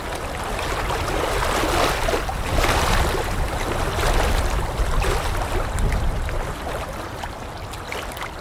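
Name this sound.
water splashing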